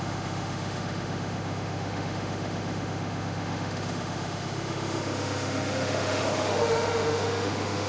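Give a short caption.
Diesel engine of a 2016 Hyundai 80CR-9A excavator idling steadily, heard from inside the cab.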